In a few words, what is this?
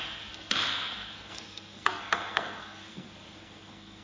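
table tennis ball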